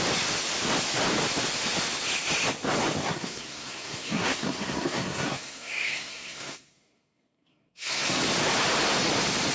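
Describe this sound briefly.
Compressed-air blow gun hissing hard in two long blasts.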